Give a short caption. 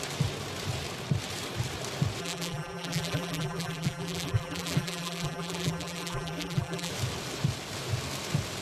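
Heavy squall-line rain pelting a car's roof and windscreen. Over it.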